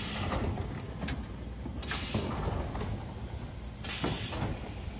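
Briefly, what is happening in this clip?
Mercedes Econic refuse truck running behind a Faun Variopress body while its Zoeller lifters raise and tip wheelie bins: a steady engine drone with the knocks and clatter of plastic bins, and several short bursts of hiss.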